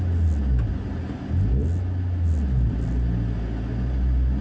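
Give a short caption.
Toyota Vios race car's engine heard from inside the cabin. It revs up and down.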